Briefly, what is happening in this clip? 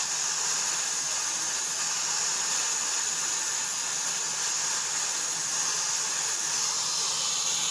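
Angle grinder disc grinding a steel axe head: a steady, high-pitched grinding hiss that starts abruptly and holds level, with a couple of brief low thumps.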